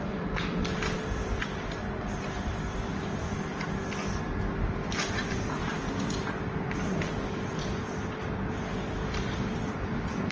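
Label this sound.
spray can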